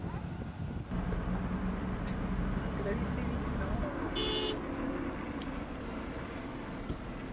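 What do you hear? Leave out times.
A 4x4's engine running with a steady low rumble.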